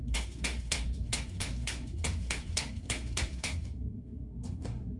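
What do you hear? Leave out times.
Chiropractic activator adjusting instrument firing against the neck.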